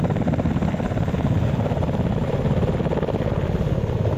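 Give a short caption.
Military helicopters running; in the loudest stretch a tandem-rotor CH-47 Chinook hovers low, its rotors and turbines going steadily.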